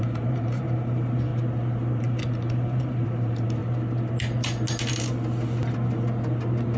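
A few light, sharp metallic clicks and a short clatter about four seconds in, and one more click near the end, from small metal repair tools handled against the opened smartphone, over a steady low hum.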